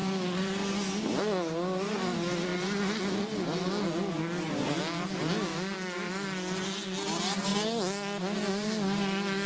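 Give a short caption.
Several 125cc two-stroke motocross bikes racing. Their engines rev up and down with each throttle and gear change over a constant engine drone, and the notes overlap as riders pass close by.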